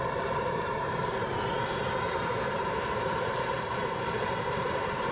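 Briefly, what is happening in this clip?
MAP gas hand torch burning with a steady hiss. Its flame is on the steering knuckle around a stuck tie rod end's tapered stud, heating the metal so it expands and lets the taper drop out.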